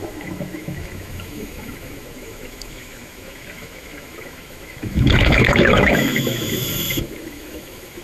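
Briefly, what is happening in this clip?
Scuba diver breathing through a regulator underwater.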